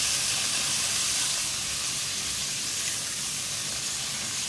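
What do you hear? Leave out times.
Raw chicken pieces sizzling in hot oil in an aluminium karahi as a wooden spatula stirs them, searing until their colour changes: a steady hiss.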